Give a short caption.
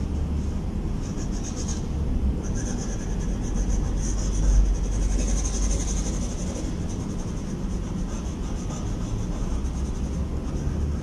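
Pencil scratching on paper in runs of short drawing strokes, coming and going with brief pauses, faint throughout.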